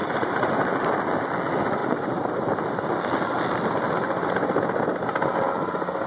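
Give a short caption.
Cargo helicopter hovering with a slung load on a long line: a loud, steady rotor beat over the running engines.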